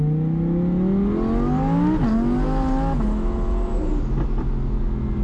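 Twin-turbo Audi R8 V10 engine, heard from inside the cabin, accelerating hard with its pitch climbing. It upshifts twice, about two and three seconds in, then runs at a steadier pitch.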